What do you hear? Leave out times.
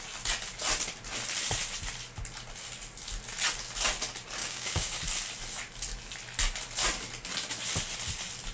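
Foil trading-card pack wrappers being torn open and crinkled by hand: a continuous run of sharp crackles and rustles.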